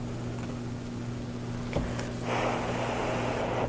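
A spoon scooping soft, cheesy scalloped potatoes out of a cast iron skillet: a light click about two seconds in, then a soft hiss lasting over a second, over a steady low hum.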